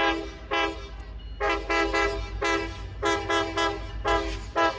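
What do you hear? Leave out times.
Norfolk Southern diesel locomotive's air horn sounding a long string of short blasts.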